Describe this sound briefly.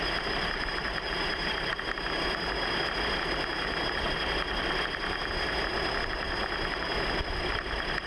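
Steady motor noise from the vehicle carrying the camera at a running pace, with a constant high whine over it.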